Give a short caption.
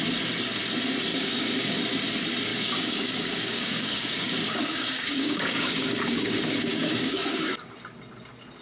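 Bathroom sink faucet running steadily into the basin while a face is washed under it.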